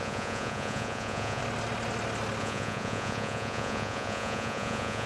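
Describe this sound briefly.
Deutz-Fahr Agrolux 50 tractor's diesel engine running steadily under load as it pulls a rotavator tilling hard soil.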